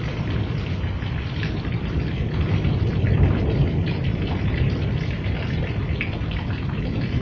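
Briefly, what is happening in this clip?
Steady rain falling during a thunderstorm.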